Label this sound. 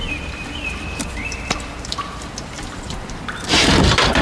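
toolbox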